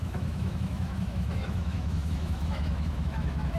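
Busy city street ambience: a steady low rumble of passing traffic, with faint voices of passers-by.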